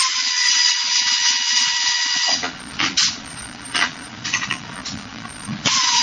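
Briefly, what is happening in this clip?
Pneumatic wrench spinning out the Linhai 300 scooter's exhaust bolts.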